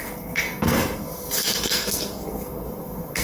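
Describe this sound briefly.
Kitchen handling sounds.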